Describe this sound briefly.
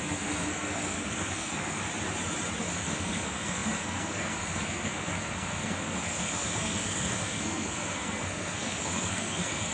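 Compressed-air gravity-feed spray gun hissing as it lays on the first, full coat of grey metallic car paint.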